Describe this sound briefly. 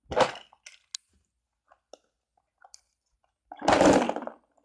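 Plastic toy dishes and Play-Doh tubs being handled: scattered clicks and knocks.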